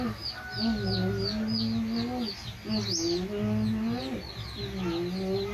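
A woman humming in long, level, held notes, about four phrases of a second and a half each. Small birds chirp rapidly and steadily in the background.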